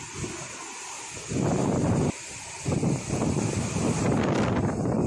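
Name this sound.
wind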